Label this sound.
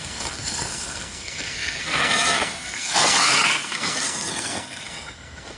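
skis on snow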